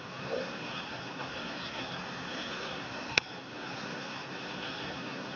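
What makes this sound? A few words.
ambience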